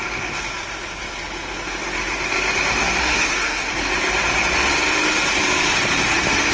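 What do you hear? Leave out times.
Heavy truck engine labouring and revving as the truck churns through deep mud.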